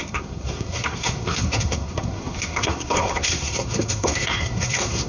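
Irregular metallic clicks, taps and scrapes as the automatic transmission oil pan is worked at its edge to break it loose from its gasket seal.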